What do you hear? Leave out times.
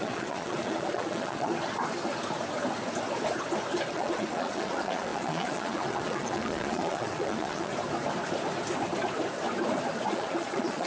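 Steady trickle of aquarium water.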